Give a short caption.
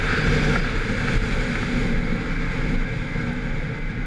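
Ski-Doo MXZ 850 snowmobile's two-stroke twin engine running hard under load as the sled climbs a snow slope.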